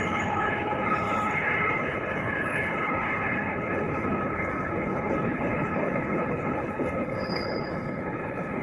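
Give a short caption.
Freight train of tank cars and open gondola wagons rolling past at close range: a steady rumble and clatter of steel wheels on the rails.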